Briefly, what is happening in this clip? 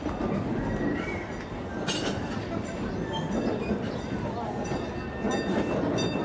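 Passenger coach of the Cedar Point & Lake Erie narrow-gauge railroad rolling along, heard from aboard: a steady rumble of wheels on track with occasional sharp clicks from the rails, and riders' voices mixed in.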